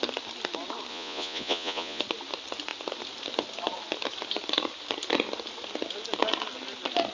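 Light rain pattering faintly, a loose, irregular scatter of small ticks.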